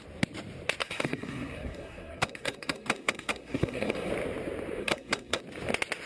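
Gunfire: many sharp shots at irregular intervals, some coming in quick clusters of several a second.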